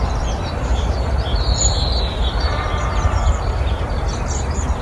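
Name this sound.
bird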